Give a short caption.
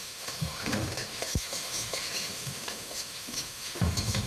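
Sliced onion and garlic sizzling in hot oil in a stainless steel wok, with a metal wok ladle scraping and clinking against the pan as the onion is stirred and tossed.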